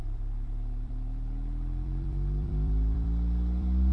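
Six small 2.75-inch Bose VideoWave II subwoofer drivers in their metal chamber playing a low sine-wave test tone from a frequency generator. The tone rises slowly in pitch and grows louder, with a stack of overtones above it.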